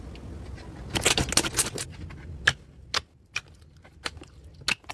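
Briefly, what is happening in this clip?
Hands squeezing, pressing and poking slime, making quick runs of sharp clicking pops as trapped air bursts.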